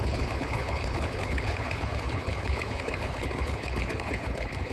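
Model train coaches rolling past on the track: a steady low rumble with a scatter of light clicks from the wheels running over the rail joints.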